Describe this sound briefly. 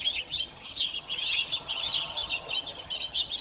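Continuous dense chirping and calling from a feeding flock of California quail, with small songbirds mixed in. The chirping comes in louder spells and is interspersed with soft clucking notes.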